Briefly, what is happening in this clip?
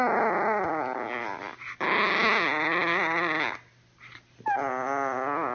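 Teacup Yorkshire terrier puppy whine-growling with a ball held in its mouth: long, wavering drawn-out calls, three of them after a short one.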